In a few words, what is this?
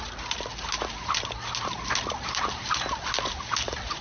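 jump rope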